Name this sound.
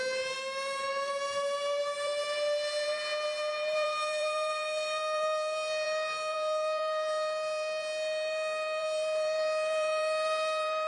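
siren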